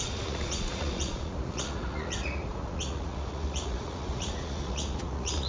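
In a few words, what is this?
bird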